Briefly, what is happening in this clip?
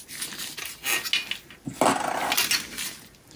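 Phillips screwdriver turning screws out of a steel hard-drive cage: several stretches of faint scraping, broken by sharp clicks and knocks of metal as the cage is handled.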